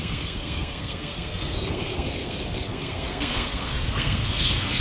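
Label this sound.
parakeet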